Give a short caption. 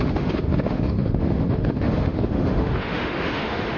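Loud, steady wind rushing and buffeting across the camera microphone during a skydive.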